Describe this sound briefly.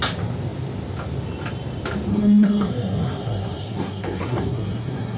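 Scattered small clicks and taps of hands handling screws and metal parts in a desktop PC cabinet's drive bay while an SSD is being mounted.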